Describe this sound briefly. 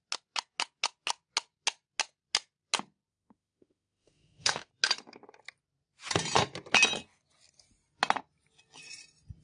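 Metal clinks and taps from a rusty billhook being taken apart by hand.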